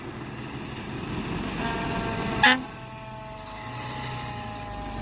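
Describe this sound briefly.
Pierce aerial ladder fire truck's diesel engine running as it pulls out of the station.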